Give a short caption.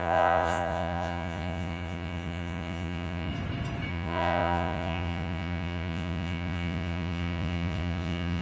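Union Pacific freight locomotive air horn sounding a multi-note chord in five blasts, several short ones and the last one long and loudest. Underneath, the train's low rumble grows as it approaches the crossing.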